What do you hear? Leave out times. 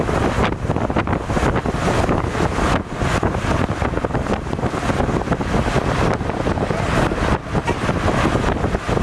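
Wind buffeting the microphone at the open window of a moving 4x4, with road noise from the vehicle underneath.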